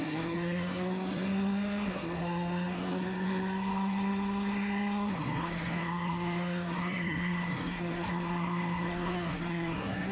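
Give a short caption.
Porsche 991 GT3 Cup race car's flat-six engine, heard from inside the cockpit at racing speed. It climbs in pitch through the gears with a sudden drop at each upshift, and winds down in long falls under braking before pulling up again.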